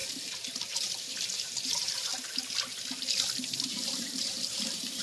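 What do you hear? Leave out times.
Kitchen faucet running, its stream splashing over a pasta server held under it and onto the hand.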